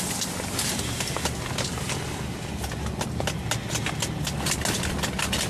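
Irregular light clicks and taps, coming more often in the second half, over a low steady hum.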